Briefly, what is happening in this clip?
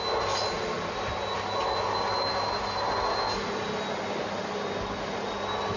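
Bosch canister vacuum cleaner running steadily with a whine, its hose nozzle working over a fabric slipper. The sucking swells at a few moments, and there are a few light knocks.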